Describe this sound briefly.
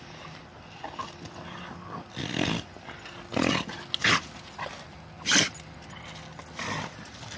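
Several dogs playing rough together: scuffling on wood-chip mulch with short, sudden dog sounds scattered throughout.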